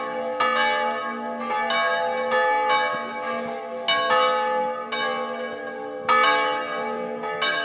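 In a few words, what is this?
church bell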